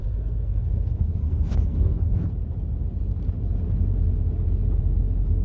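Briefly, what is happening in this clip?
Steady low rumble of a moving road vehicle.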